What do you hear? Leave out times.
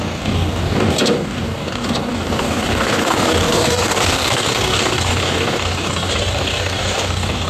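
Diesel engines of a JCB backhoe loader and a Mahindra 275 DI tractor running steadily.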